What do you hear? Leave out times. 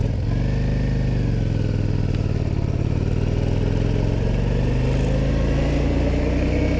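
Yamaha Drag Star 400's 399 cc V-twin engine pulling the bike along the road.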